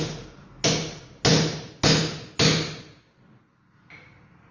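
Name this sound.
hammer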